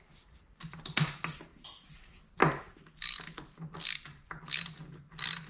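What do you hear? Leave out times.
Ratchet wrench clicking as a spark plug is worked loose and backed out of an Aprilia Tuono V4's front cylinder with a spark plug socket on an extension.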